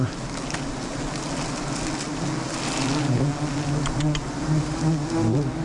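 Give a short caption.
A swarm of disturbed honeybees buzzing steadily around a freshly cut-open nest.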